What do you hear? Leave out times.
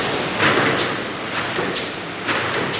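Tunatek TT11C wire mesh welding line running.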